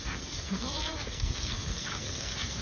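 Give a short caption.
Goats bleating as the herd moves through dry grass.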